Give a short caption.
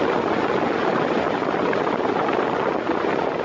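Mondial 40 cm 140 W eight-blade electric fan running steadily at its maximum speed: a constant rush of air, with the blast striking the microphone held close to the grille.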